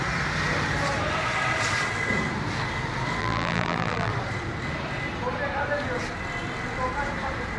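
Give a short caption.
Indistinct voices talking in the background over steady outdoor ambience.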